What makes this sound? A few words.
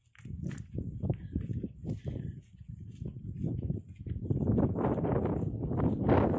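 footsteps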